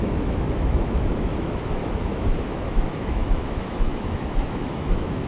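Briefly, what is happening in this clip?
Surf breaking and washing up a sandy beach, with wind buffeting the microphone in gusts.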